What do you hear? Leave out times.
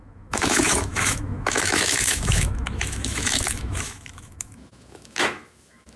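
Slime and water beads being pressed and poked, giving stretches of dense crackling and squishing.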